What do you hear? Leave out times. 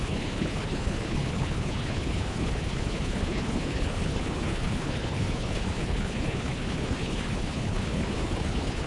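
Steady stereo orange noise, an even rushing hiss that is heaviest in the bass and thins out toward the treble, unchanging throughout.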